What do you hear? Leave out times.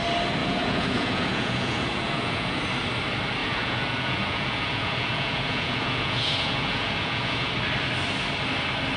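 Centrifugal de-oiling dryer running, its stainless steel basket spinning with a steady mechanical hum.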